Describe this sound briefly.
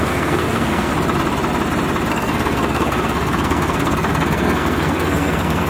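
Swaraj 855 tractor's three-cylinder diesel engine running at low revs as the tractor drives slowly.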